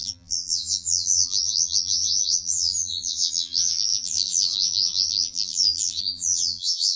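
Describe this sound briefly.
Kolibri ninja (konin), a small sunbird, singing.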